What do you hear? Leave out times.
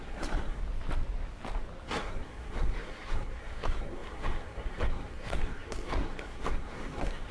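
Footsteps of a person walking on a gravel and cobbled street, steady and regular.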